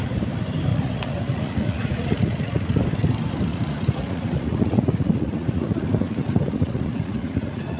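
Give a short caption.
Wind noise buffeting the microphone of a moving bicycle, over road traffic. The noise is steady and uneven.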